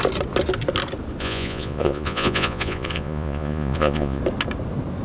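Irregular clicks, taps and light knocks of fishing gear being handled, the rod and a plastic bait tub, over a steady low rumble of sea swell and wind.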